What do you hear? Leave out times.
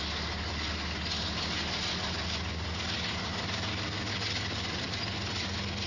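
Loaded covered hopper cars roll past with steady wheel-on-rail noise and some wheel squeal.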